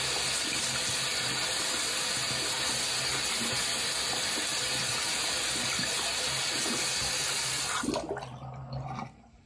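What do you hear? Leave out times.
Bathroom sink faucet running steadily while hands are washed under it.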